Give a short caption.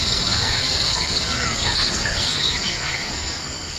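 Countryside ambience.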